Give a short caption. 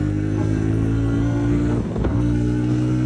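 2020 Honda CRF110F pit bike's single-cylinder four-stroke engine, heard from the rider's seat, accelerating through the gears: its pitch climbs in steps and drops back at each shift.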